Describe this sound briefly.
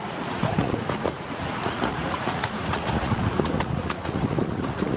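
A 7¼-inch-gauge miniature railway train running with passengers aboard: a steady rumble of carriage wheels on the rails with irregular clicks and knocks, and wind on the microphone.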